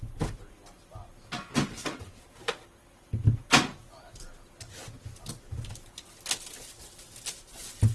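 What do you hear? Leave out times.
Cardboard trading-card boxes being handled on a tabletop: irregular knocks, taps and rustles.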